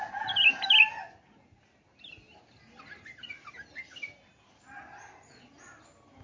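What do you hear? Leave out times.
Caged sooty-headed bulbuls singing in bursts of quick, chattering notes.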